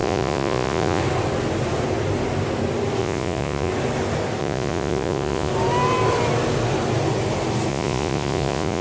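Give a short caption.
A field of 602 crate-engine dirt late model race cars running around the track, a steady dense blend of many V8 engines.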